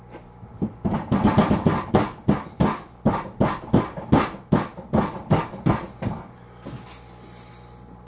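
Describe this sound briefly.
Hands slapping and patting a sheet of fresh pasta dough against a countertop.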